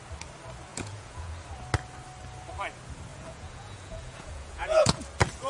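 Beach volleyball being hit: one sharp, loud smack of a serve about one and a half seconds in, then two quicker hand contacts near the end as the rally starts, over a low wind rumble on the microphone.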